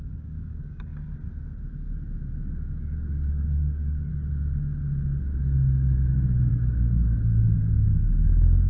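Steady low rumble of wind and tyre-on-tarmac noise on a bicycle-mounted camera's microphone while riding, gradually getting louder.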